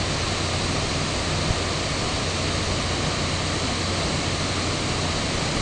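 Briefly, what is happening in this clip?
Steady background hiss with a faint low hum: the noise floor of the room and recording microphone.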